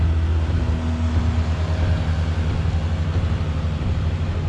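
Outboard motor running steadily with the boat under way, with the rush of water along the hull.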